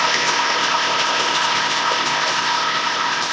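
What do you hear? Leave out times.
Cash dispenser module from a Triton ATM, running out of its cabinet.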